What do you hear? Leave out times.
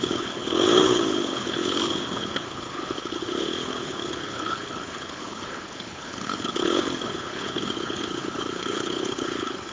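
Off-road motorcycle engines revving, the sound swelling and falling away in repeated surges.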